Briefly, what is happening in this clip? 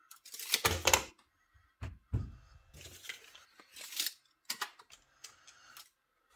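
Handling sounds: scattered clicks and knocks.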